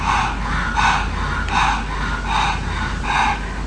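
A pug's noisy breathing: five breathy huffs, evenly spaced a little under a second apart.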